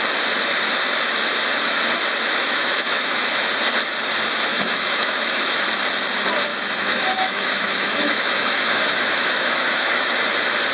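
Radio static: a steady loud hiss as the radio's tuning knob is turned slowly by hand between stations, manual scanning in the way of a ghost box. A few brief, faint tones break through the hiss.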